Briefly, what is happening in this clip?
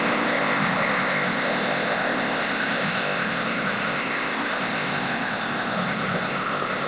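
John Deere 6030 Pro Stock pulling tractor's diesel engine running flat out under full load as it drags the weighted pulling sled, loud and steady.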